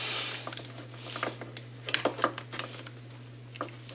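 Light scattered clicks and a brief rustle of hands handling objects, over a steady low hum.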